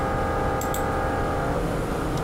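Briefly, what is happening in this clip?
Computer mouse button clicking several times, mostly in quick press-and-release pairs, over a faint steady hum.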